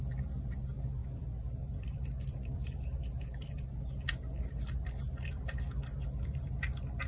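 A cat chewing wet cat food off a plate, a run of small irregular mouth clicks, with one sharper click about halfway through. A steady low hum lies underneath.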